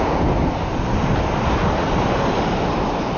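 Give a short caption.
Surf breaking and washing on a sandy shore, rising and falling in slow swells, with wind buffeting the microphone.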